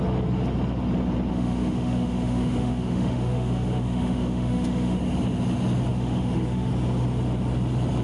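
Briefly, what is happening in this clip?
Cessna 172's piston engine and propeller droning steadily in flight, heard from inside the cabin.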